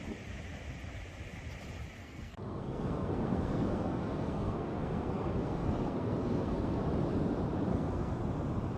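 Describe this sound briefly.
Sea surf breaking and washing on a sandy beach, mixed with wind on the microphone.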